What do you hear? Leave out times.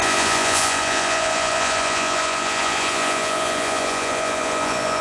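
Trenitalia E.464 electric locomotive and its double-deck coaches rolling slowly past with a steady electric whine.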